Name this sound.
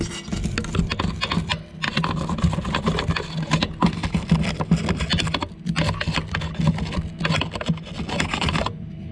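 wire brush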